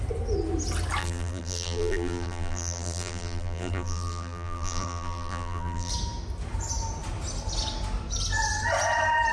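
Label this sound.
crowing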